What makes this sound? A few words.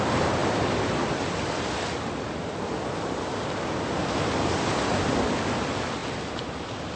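ocean surf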